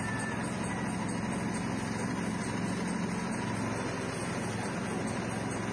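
Stainless-steel soybean cracking and skin-separating machine running steadily, a constant mechanical noise while it splits soybeans and throws out the split beans and skins.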